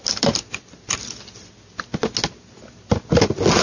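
Scissors snipping and levering at the sealed edge of a cardboard headphone box: a string of separate sharp clicks and crunches, then a denser stretch of crackle and scraping near the end.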